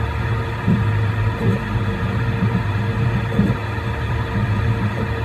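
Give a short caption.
Voron 3D printer printing: a steady hum from its fans over a low rumble, with short, uneven buzzes from the motors as the print head makes small moves.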